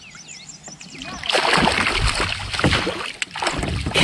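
A hooked pike thrashing and splashing at the water's surface beside a kayak as it is brought in and scooped with a landing net. The splashing starts about one and a half seconds in, after a few faint bird chirps, and continues in irregular bursts.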